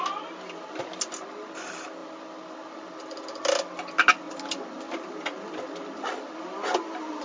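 Kitchen clatter of a metal spoon and cookware: several sharp clinks against pots and a plastic container, the loudest a quick pair about four seconds in, over a steady mechanical hum.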